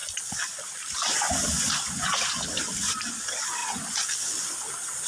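Footsteps wading and swishing through tall wet swamp grass, about one step a second, over a steady rushing hiss.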